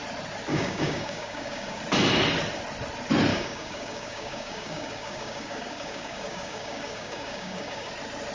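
Nissan Almera N16's 1.8-litre QG18 inline-four idling steadily. Two light knocks come about a second in, then two loud sharp bangs about two and three seconds in, each dying away quickly.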